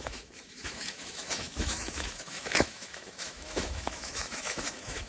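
Footsteps of a person walking through dry leaf litter and twigs on a forest floor, in irregular steps with sharp crackles.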